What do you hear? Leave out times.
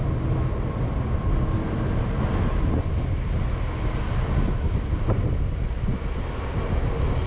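A diesel-hauled freight train running past, its wagons rumbling continuously along the track.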